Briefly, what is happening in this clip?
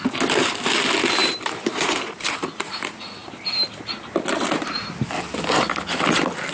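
A Jack Russell terrier nosing, pawing and mouthing a clear plastic lidded tub on concrete. The plastic knocks, clicks and scrapes in an irregular patter of small hits.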